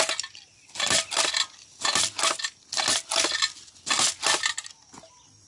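Hand-held jab planter clacking as it is stabbed into the soil and its handles worked to drop seed, about once a second, five times in a row, stopping about four and a half seconds in.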